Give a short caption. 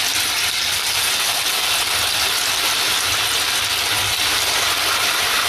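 Pieces of spice-marinated chicken frying in hot oil in a pan: a loud, dense sizzle that starts suddenly as they go in and slowly eases off.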